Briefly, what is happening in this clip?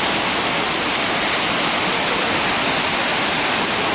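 Steady rushing noise of a large waterfall, an even hiss-like roar without breaks.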